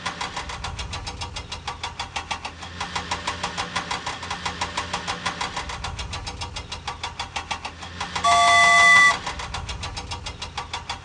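An engine running with a fast, even knocking chug, the kind of engine sound laid over a toy excavator at work. About eight seconds in, a loud horn blast lasts about a second.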